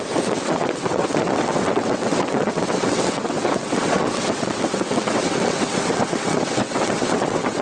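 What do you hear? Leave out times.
Motorboat engine running steadily under load while towing a water skier, with heavy wind buffeting on the microphone and the rush of the wake.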